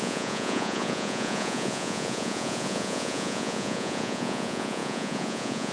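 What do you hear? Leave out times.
Small waterfall and rocky stream rushing steadily.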